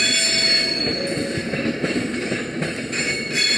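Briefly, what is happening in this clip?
Rail head treatment train of tank wagons rolling slowly through curved pointwork, its wheels squealing on and off in high thin tones. Clicks from the wheels and a low steady rumble run underneath.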